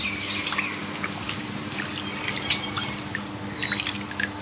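Water dripping and trickling off a hand and a wet baby monkey into a steel basin of bathwater, a scatter of small drips and splashes over a faint steady hum.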